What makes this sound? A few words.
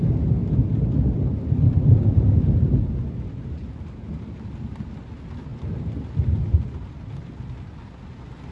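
thunderstorm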